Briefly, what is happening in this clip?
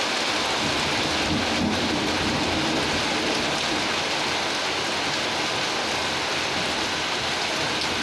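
Steady, unbroken rushing noise of a night thunderstorm, without a deep rumble, that goes on without pause; the recordists hear it as constant, non-stop thunder.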